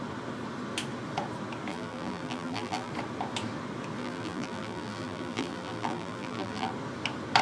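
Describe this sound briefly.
Screwdriver turning the hinge bolt of a loose toilet seat.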